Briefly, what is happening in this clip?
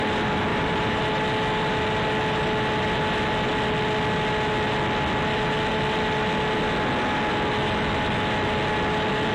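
Brushless electric motor and propeller of an XK DHC-2 (A600) RC plane, heard from a keychain camera mounted on the airframe.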